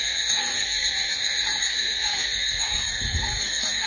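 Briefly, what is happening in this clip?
Crickets trilling in a steady, unbroken night chorus.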